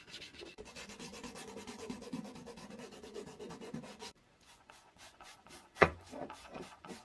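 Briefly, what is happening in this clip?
Gloved hands rubbing wet, grey-coated coffee-grinder parts in quick repeated strokes, like fine wet sanding.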